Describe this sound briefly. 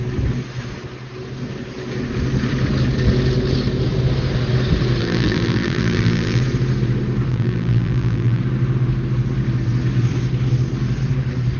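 Ride-on lawn mower engine running steadily.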